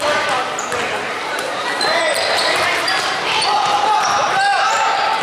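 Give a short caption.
Basketball game play on a hardwood gym floor: a basketball bouncing in repeated knocks, sneakers squeaking in short high glides, and players' voices, all echoing in the hall.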